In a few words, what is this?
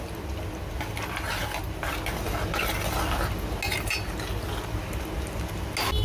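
spoon stirring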